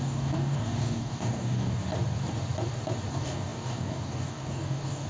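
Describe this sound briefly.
Minced meat and onion frying in a pan, with a slotted spatula stirring and scraping through it, giving scattered clicks and taps against the pan over a faint sizzle. A steady low hum runs underneath.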